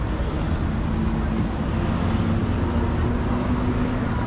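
Steady city traffic noise, with a low engine hum rising out of it in the middle and fading near the end.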